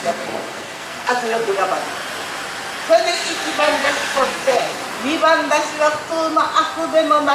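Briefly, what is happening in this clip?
Speech only: a woman talking in short phrases into a handheld microphone.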